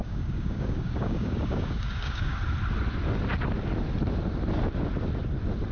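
Wind buffeting the microphone of a camera on a road bike descending at about 40 to 48 km/h, a loud, steady rush.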